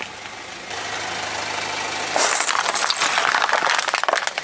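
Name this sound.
crushing bottles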